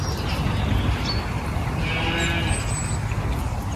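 A Zwartbles sheep bleats faintly once, about two seconds in, over low background noise.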